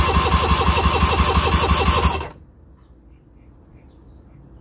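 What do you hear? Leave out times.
Electric starter cranking an early-1980s Mercury 800 four-cylinder two-stroke outboard with the spark plugs out, for a compression test.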